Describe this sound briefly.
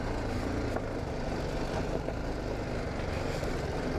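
TVS Apache RR310's single-cylinder engine running steadily under load as the bike climbs a rocky dirt trail, with a steady rush of noise over it.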